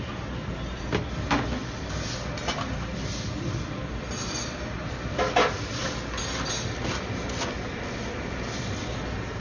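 Metal kitchen utensils clinking and knocking against a plate and cutting board: a few sharp clinks, the loudest about five and a half seconds in, over a steady low hum.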